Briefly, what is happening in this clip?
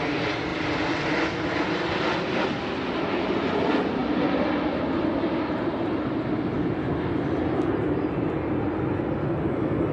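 A formation of Canadair CT-114 Tutor jets, each with a single turbojet, flying past: steady jet engine noise with a low hum running through it.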